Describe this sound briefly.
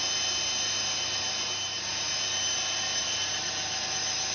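Charnwood benchtop wood lathe running steadily at speed, spinning a pen blank, its motor giving a constant whine with a low hum underneath.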